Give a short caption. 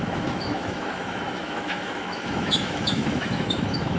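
Steady, distant machinery noise from a working harbour: a low rumble that swells and fades, a faint steady whine, and scattered short high squeaks.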